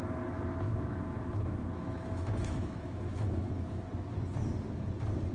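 Ensemble of large Chinese barrel drums played in a steady beat of deep strokes, several a second, with sharper, brighter hits mixed in every second or so.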